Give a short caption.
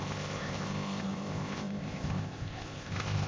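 Off-road rock bouncer buggy engine revving hard in quick up-and-down bursts.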